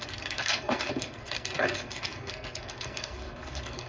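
Snack packaging handled by hand: small rustles and ticks, with two sharp clicks about a second apart.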